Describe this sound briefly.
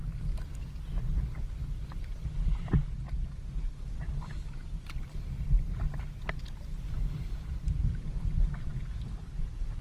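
Sea kayak being paddled: short, irregular splashes of water from the paddle and around the hull. Under them runs a steady low rumble of wind on the camera microphone.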